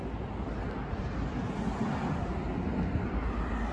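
Road traffic going by: a steady wash of engine and tyre noise with a strong low rumble.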